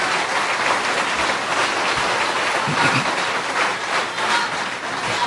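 Audience applauding, a steady patter of many hands clapping that eases off toward the end.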